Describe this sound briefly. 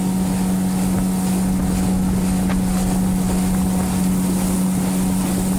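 Boat motor running at a steady speed, heard from aboard the moving boat: a constant low drone that holds one pitch throughout.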